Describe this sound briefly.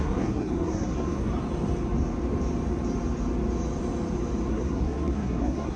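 Chicago 'L' Blue Line rapid-transit train running between stations, heard from inside the car: a steady rumble of wheels on rail with a steady hum.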